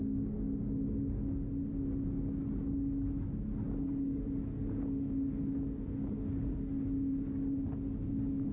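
MTI 390X catamaran speedboat's Mercury outboard engines running steadily under way, a constant engine drone with wind rushing over the microphone.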